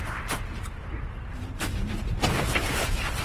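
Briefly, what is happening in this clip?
Nylon rain fly of a Gazelle 4T hub tent rustling as it is dragged off the tent frame, in several swishing bursts.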